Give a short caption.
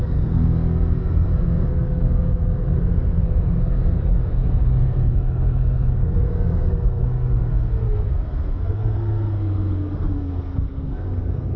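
Yamaha Tracer 900's three-cylinder engine under way, heard from the rider's position over a steady rush of wind and road noise.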